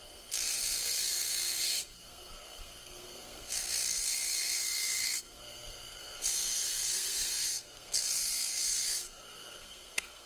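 A steel Carrillo connecting rod is pressed against a running grinder about five times in a row. Each pass gives a loud sanding hiss over the grinder motor's steady hum. Metal is being taken off the rod's top end to bring its weight down to match the other rods. After the last pass the hum fades, and there is a single sharp click.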